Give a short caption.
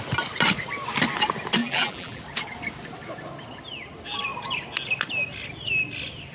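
A digging bar jabbed repeatedly into stony soil, each stroke a sharp knock or scrape against dirt and small rocks.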